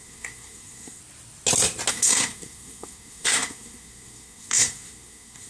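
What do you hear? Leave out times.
A large paper map sheet being handled, giving a few short crinkling rustles.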